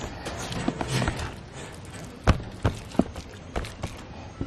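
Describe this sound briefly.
Hands kneading and rubbing a paste into raw meat in a plastic tub, with irregular knocks and clicks of fingers and tub.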